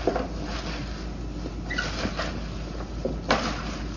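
Hands mixing salted shredded cabbage, carrots and radishes in a bowl: faint, irregular wet rustling and crunching of the vegetables, with one sharper crackle about three and a half seconds in.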